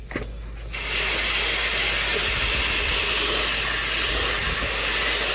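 Two light clicks, then about a second and a half in a garden hose spray nozzle starts hissing steadily as water sprays across a plastic folding table to rinse it clean.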